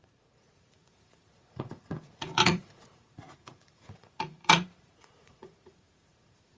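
Craft scissors snipping double-sided foam tape: a few short, sharp snips and clicks in two clusters, about two seconds and about four and a half seconds in, with light handling rustle between.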